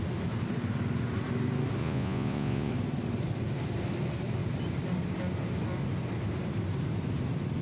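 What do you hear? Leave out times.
Heavy traffic of many scooters and motorcycles running together, a steady low engine drone.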